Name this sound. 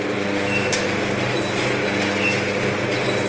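packing machine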